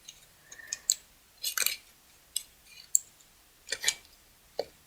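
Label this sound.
kit parts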